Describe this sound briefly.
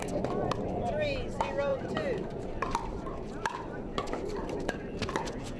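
Pickleball paddles striking the hard plastic ball: scattered sharp pops throughout, over a murmur of voices.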